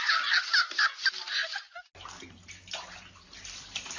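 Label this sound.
banknotes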